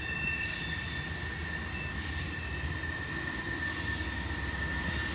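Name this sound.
freight train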